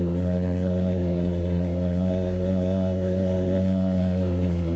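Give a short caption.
2007 Yamaha R6's 600 cc inline-four engine under way as the bike pulls off.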